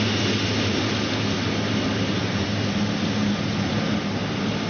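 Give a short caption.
Air China Cargo Boeing 777F's GE90 turbofan engines running at taxi power as the freighter rolls away: a steady jet roar with a low hum and a faint high whine.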